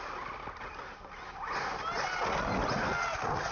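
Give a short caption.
Radio-controlled monster trucks driving on a dirt track, their motors whining and gliding up and down in pitch.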